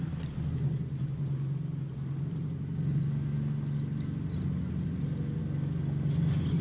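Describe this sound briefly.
A boat motor running steadily, a low even hum, with a few sharp clicks and knocks here and there.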